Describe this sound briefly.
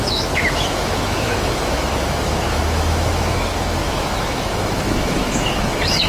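A songbird singing.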